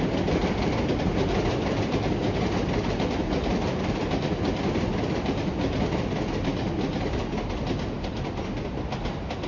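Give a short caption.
A train running past on the rails.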